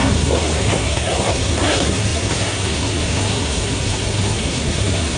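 Steady hiss with a low hum underneath, the running noise of kitchen equipment, with a few faint clicks.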